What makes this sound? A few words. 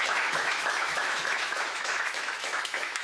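applause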